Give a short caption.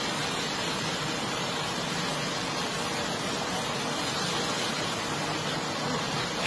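Tracked excavator's engine running steadily while it works a boulder over a dump truck, a dense continuous rumble.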